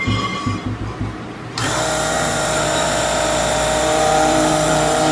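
A few knocks, then a stick (immersion) blender switches on about one and a half seconds in and runs steadily with a whine of several held tones, blending cold-process soap batter with titanium dioxide.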